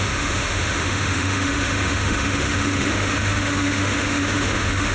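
Steady rain falling on a street, an even hiss with a low hum underneath.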